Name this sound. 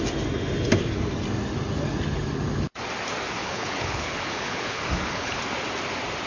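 rain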